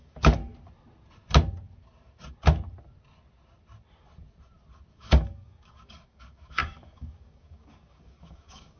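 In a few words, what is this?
knife on cutting board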